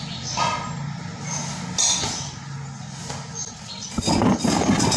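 A baby's hands and a plastic cup knocking on a tiled floor, a few separate sharp clicks, then from about four seconds in a busier, louder patter of hands and knees on the tiles as she crawls away, over a low steady hum.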